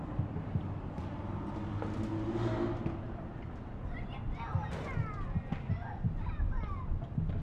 At Rosemary's Playground, Ridgewood, Queens
Kids playing, sounds of bells, traffic, and the M train.
United States